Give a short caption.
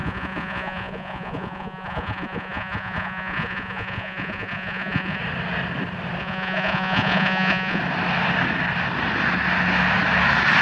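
Douglas DC-6's four Pratt & Whitney R-2800 radial piston engines and propellers at takeoff power during the takeoff roll and liftoff.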